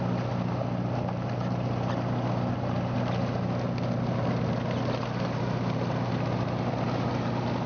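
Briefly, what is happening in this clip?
Fishing boat's engine running steadily with a low hum, under the splashing of salmon and water in a purse seine net being hauled up alongside the hull.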